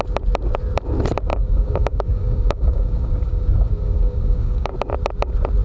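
Loud, steady low rumble of a moving vehicle, with a faint steady hum and frequent sharp rattles and knocks, fewer of them in the middle stretch.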